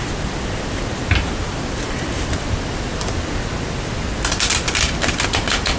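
A deck of Z-Deck playing cards being riffle-shuffled by hand on a tabletop. It is mostly quiet with one faint click, then near the end about a second and a half of rapid flicking clicks as the card edges are released and the two halves interleave.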